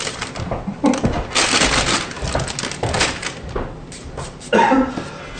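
Plastic shaker bottle of dry pancake mix being handled and set down on a counter: irregular rustling and the hiss of the powder shifting, with a few light knocks.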